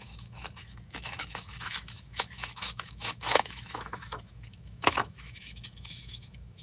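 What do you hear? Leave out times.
Paper torn by hand in a series of short rips, with rustling as it is handled: a strip is being torn off a paper receipt to make it narrower.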